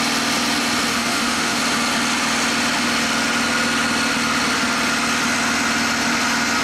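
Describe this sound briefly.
1972 Toyota Corolla's four-cylinder engine idling steadily after a cold start at −15 °C, heard close up with the hood open.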